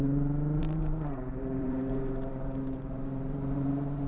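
Nissan 350Z's 3.5-litre V6 running through a muffler-deleted aftermarket exhaust, with a steady drone while driving. The pitch rises slightly, then steps down a little over a second in and holds level.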